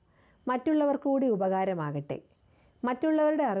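A woman speaking, with a pause of about half a second near the start and another around two and a half seconds in. Behind her, crickets chirr steadily at a high pitch.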